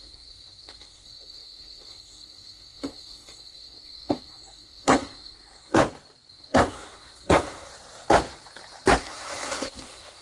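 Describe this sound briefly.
Bamboo being chopped with a blade.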